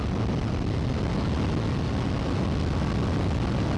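Suzuki GSX-S 1000's inline-four engine running at highway speed under a loud, steady rush of wind on the microphone.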